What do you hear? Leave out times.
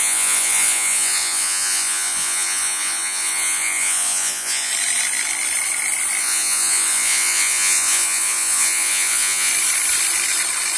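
Orion EP-6100 450 W rotary car polisher running with its pad spinning free in the air: a steady electric-motor whine over a high hiss.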